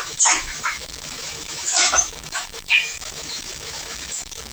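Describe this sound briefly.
Kittens playing on a hardwood floor.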